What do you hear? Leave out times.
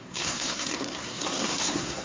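Plastic shipping bags crinkling and polystyrene packing rustling as hands rummage in a foam-lined shipping box.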